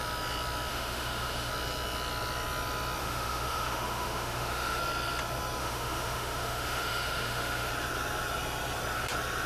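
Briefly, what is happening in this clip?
Small handheld electric dryer blowing steadily over wet ink on a card, a steady motor hum with a high whine.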